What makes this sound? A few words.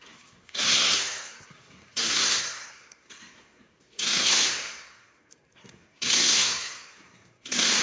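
compressed air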